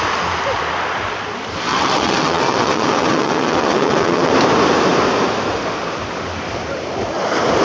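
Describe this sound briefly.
Small waves breaking and washing up a fine pebble beach, a hiss of surf that swells and falls back in slow surges.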